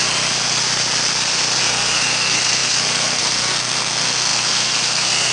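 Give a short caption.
Handheld circular saw running under load as its blade cuts through a thick wooden timber: a loud, steady whine, its pitch sagging slightly a few times as the blade bites.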